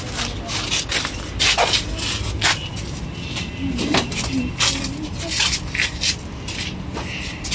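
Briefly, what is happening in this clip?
Scattered clicks and rustling handling noise over a low steady rumble.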